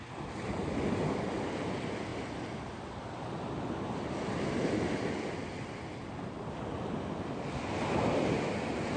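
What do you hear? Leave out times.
Small surf breaking and washing up on a sandy beach.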